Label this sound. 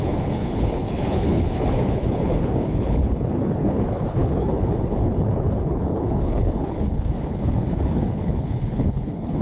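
wind noise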